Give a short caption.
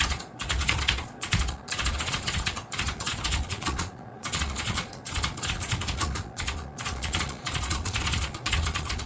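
Typing on a Geekstar × Deck Hassium Pro 108 mechanical keyboard with clicky blue switches: fast runs of key clicks in bursts.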